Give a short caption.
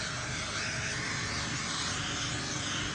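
Small handheld butane torch hissing steadily as its flame is passed over a wet acrylic paint pour.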